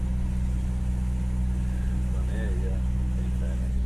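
Steady low drone of a diesel engine running, heard from inside a truck cab, with a brief faint voice about halfway through.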